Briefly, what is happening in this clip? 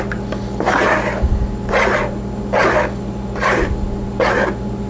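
Wooden spoon stirring a thin tomato-juice hot sauce in a mixing bowl.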